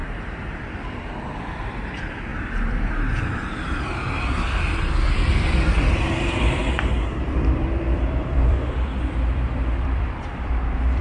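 A car passing on a city street: its tyre and engine noise swells to a peak about halfway through, then fades, over a steady low rumble of traffic.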